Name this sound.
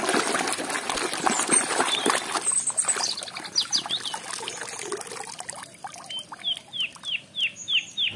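water splashing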